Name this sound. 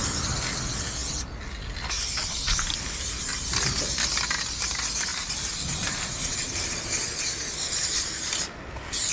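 spray can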